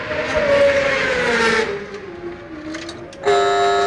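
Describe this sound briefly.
Supersport racing motorcycle engines at high revs.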